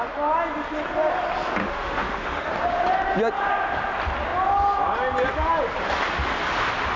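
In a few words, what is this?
crowd shouting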